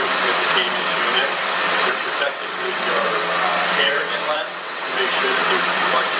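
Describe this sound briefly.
A man talking over a steady mechanical hum from boiler-room equipment.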